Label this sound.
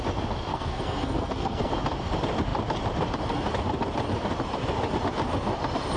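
steam train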